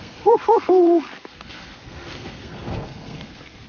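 A skier whoops about half a second in: two short hoots and a longer held one. Skis then slide through deep powder snow with a steady rushing hiss.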